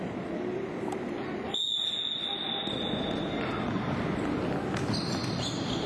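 Floorball game in a sports hall: a steady din of players and onlookers with scattered sharp stick and ball clicks, and a long, high, steady whistle blast about one and a half seconds in.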